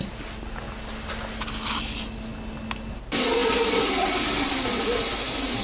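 An air chuck being worked from its push-buttons: a sharp click, then a short hiss of air. About three seconds in, a CNC lathe spindle starts running with the chuck turning, a loud steady hiss that stops suddenly.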